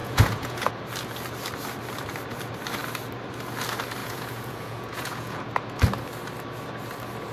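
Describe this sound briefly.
Clothes iron sliding back and forth over wax-sprinkled packing paper.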